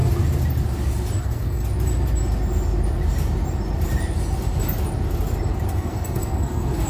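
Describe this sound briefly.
Cabin sound of a New Flyer XDE60 articulated diesel-electric hybrid bus with BAE hybrid drive under way: a steady low drone of the driveline and road, with a faint electric whine that glides in pitch and occasional interior rattles.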